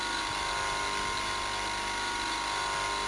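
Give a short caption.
Western Electric 1.1 kW single-phase capacitor-run motor running steadily at full speed, about 2800 rpm, with a pulley on its shaft: an even hum with a steady whine, a sound judged a nice one.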